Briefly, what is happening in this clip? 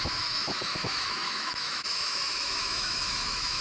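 Steady high-pitched insect chorus droning without a break.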